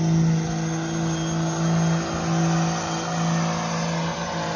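Lifted truck on 64-inch tires doing a burnout, its engine held at high revs in a steady drone that dips briefly a few times, over a rushing haze from the spinning tires.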